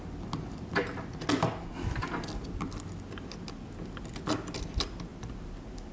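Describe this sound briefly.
Irregular small clicks and scrapes of a thin pry tool working at the taped-down battery pack and plastic case of an opened Palm M515 PDA.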